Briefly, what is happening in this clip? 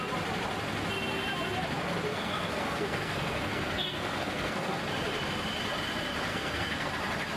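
Heavy rain pouring steadily on a town street, mixed with passing vehicle traffic and several short, high beeps.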